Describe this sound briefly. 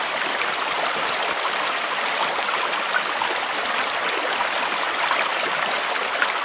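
Flowing water running steadily: an even rushing with many small splashy ticks and drips.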